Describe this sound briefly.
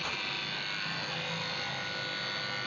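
Electric dog grooming clippers running steadily, shaving down a Shih Tzu's coat.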